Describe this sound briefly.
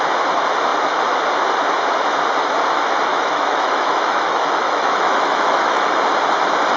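Fast-flowing river rushing steadily over rocks and rapids.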